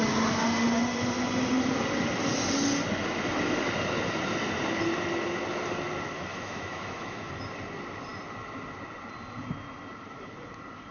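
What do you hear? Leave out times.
Electric commuter train pulling out of the platform: its traction motors whine, rising slowly in pitch as it picks up speed, over the rumble of wheels on the rails.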